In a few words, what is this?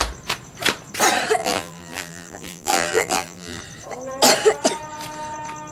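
cough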